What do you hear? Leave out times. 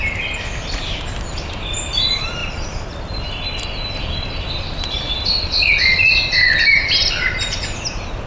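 Several wild songbirds singing and calling in forest, many short overlapping phrases over a low steady outdoor hiss.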